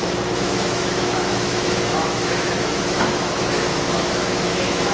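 Steady hum of food-processing machinery, holding several constant tones, with a single short knock about three seconds in.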